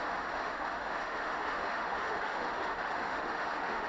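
Steady applause from the parliamentary chamber, heard muffled and narrow-toned through an old radio broadcast taped on a tape recorder, with a low mains hum underneath.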